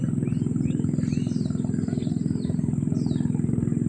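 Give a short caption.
Mangrove forest ambience: scattered high bird chirps over a steady low rumble and a thin, steady high insect tone.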